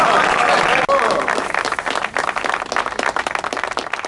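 Audience applauding, with voices calling out over the clapping in the first second; the applause thins out and grows quieter toward the end.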